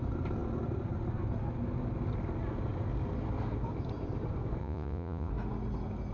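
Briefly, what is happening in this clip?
Steady low rumble of street traffic and vehicle engines, with faint voices in the background.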